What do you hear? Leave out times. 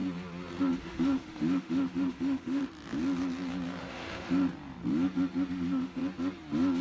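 BMW G310 motorcycle's single-cylinder engine revving hard while ridden.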